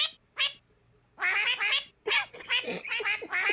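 White domestic duck quacking repeatedly in short nasal calls: three quick quacks, a pause of about half a second, then a longer quack followed by a faster run of short ones.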